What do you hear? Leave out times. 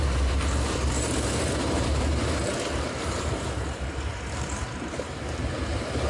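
Wind rumbling on the microphone over a steady wash of sea.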